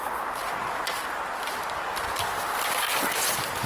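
Steady outdoor hiss on a camera microphone, with a sharp knock about a second in and a few lighter clicks and scrapes later: a snowboarder shifting his board on a wooden ramp deck before dropping in.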